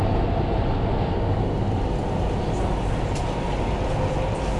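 Dubai Metro train running between stations, a steady rumble heard from inside the carriage.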